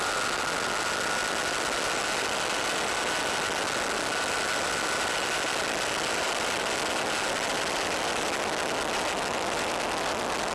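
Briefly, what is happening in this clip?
Electric motor and propeller of an Easy Glider RC plane running steadily under power, a steady high whine over a loud rushing of airflow, picked up by the onboard camera's microphone.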